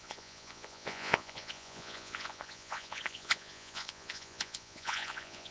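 Wet mud and shallow water being worked around a plastic crate: irregular squelches, small splashes and sharp clicks, with two louder knocks about one and three seconds in.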